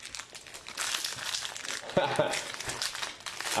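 Crinkling and rustling of a trading-card pack wrapper being handled and opened, an irregular run of small crackles.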